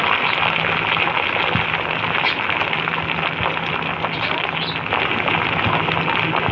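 Beaten egg frying in hot oil in a pan, sizzling steadily with scattered small pops.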